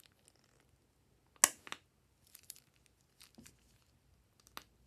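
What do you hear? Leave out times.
Plastic piping bag crinkling and crackling as fingers squeeze and flatten it to press out the last of the slime, in scattered short crackles.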